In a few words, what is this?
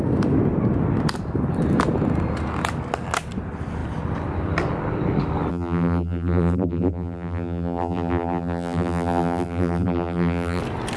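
engine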